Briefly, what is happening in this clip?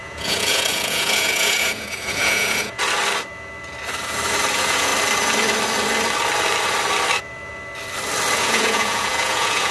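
Gouge cutting a spinning maple burl on a wood lathe.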